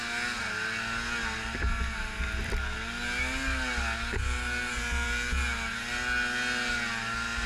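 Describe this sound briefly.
Arctic Cat M 600 snowmobile's two-stroke engine under varying throttle.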